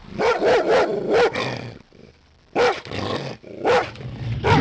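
A large dog barking aggressively: a quick run of about five barks, then three single barks spaced out.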